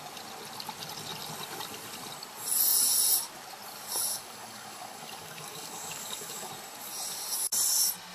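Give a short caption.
Scuba regulator breathing underwater.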